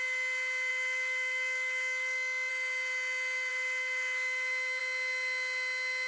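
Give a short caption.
A loud, steady buzzing tone that holds one pitch without change.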